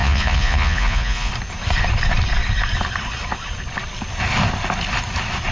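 Spinning reel being cranked fast to reel in a fish, giving irregular ticks, with water splashing around the angler's legs over a steady low rumble.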